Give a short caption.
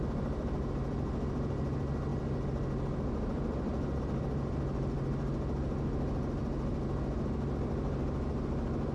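Light helicopter's engine and rotor running steadily while it hover-taxis low over the tarmac, heard from inside the cockpit as a constant drone with a steady low hum.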